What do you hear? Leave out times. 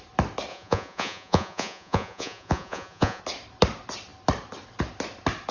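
Football being juggled.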